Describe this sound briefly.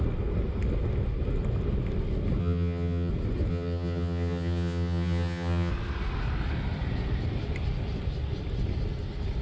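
Wind buffeting the microphone of a camera riding on a road bike on a fast downhill, a loud, steady low rumble.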